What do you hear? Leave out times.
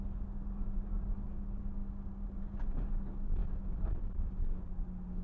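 Irisbus Crossway LE city bus under way, its engine and drivetrain giving a steady low rumble and hum.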